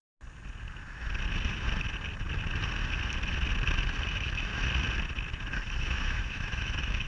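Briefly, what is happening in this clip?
Wind buffeting an action camera's microphone, with water rushing past a wingfoil board.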